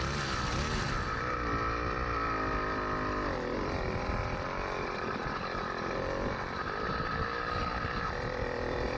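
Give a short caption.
Two-stroke motorized-bicycle engine fitted with a speed carburetor and stock intake.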